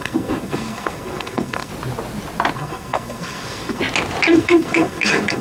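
Low, indistinct voices in a small room, with scattered sharp clicks and knocks that grow denser in the last two seconds.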